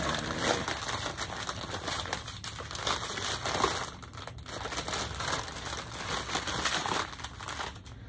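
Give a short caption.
Thin clear plastic bags crinkling and rustling as hands work small bags of diamond-painting drills out of a cellophane outer wrapper.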